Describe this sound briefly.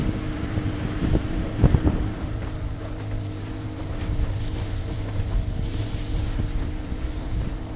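Motor of a piragua (long river boat) running steadily under way, a constant low hum, with water rushing past the hull.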